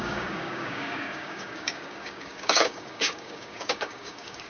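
Handling noise as a cable is threaded through a metal lamp fitting: a soft rubbing, then a few sharp clicks of small metal parts knocking together, the loudest a little under three seconds in.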